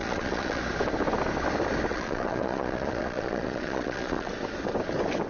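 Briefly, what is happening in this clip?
Hero Xpulse 200 4V motorcycle's single-cylinder engine running as the bike rides over a broken, gravelly road, with wind on the microphone and many short knocks and rattles from the bumps.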